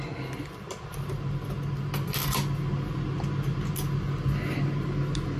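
Allen key clicking against small steel M3 bolts and an aluminium engine block as the bolts are nipped up by hand. There are a few faint sharp clicks and taps, the clearest about halfway through and near the end, over a low steady hum.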